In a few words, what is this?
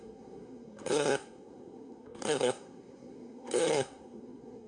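MIG welder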